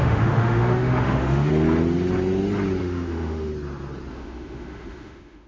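Car engine revving up and then easing off, its sound fading out to silence near the end.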